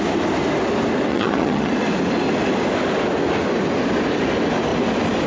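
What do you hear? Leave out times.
Freight train cars (autoracks and covered hoppers) rolling past, steel wheels running on the rails in a steady dense rumble with clicks over the rail joints.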